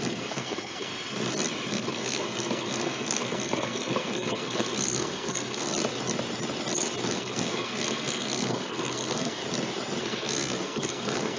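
Handheld electric mixer running steadily, its beaters creaming softened butter and caster sugar in a glass bowl, with the beaters ticking against the glass at irregular moments.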